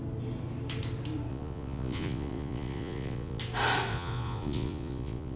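Bed Head hair crimper clamping sections of hair, with a few light clicks as the plates close and open, and a rustle about three and a half seconds in, over a steady low hum.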